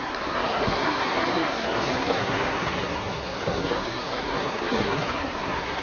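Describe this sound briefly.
Sea waves washing and breaking over shoreline rocks.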